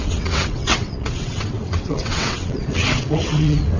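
Thatcher's leggett, a flat wooden dressing tool, striking up into the butt ends of straw thatch: a run of short strikes, roughly two a second, as the straw is dressed into place.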